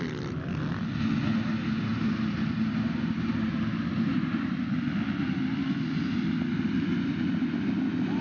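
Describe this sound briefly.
A large pack of motocross bikes with their engines running at once, making a loud continuous drone with no single bike standing out.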